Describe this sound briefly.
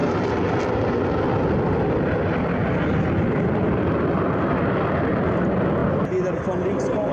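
Aermacchi MB-339 jet trainers' Viper turbojet engines.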